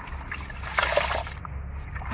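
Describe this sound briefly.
Hands washing rice in a metal pot of water.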